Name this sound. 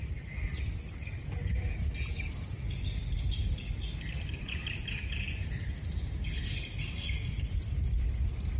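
bird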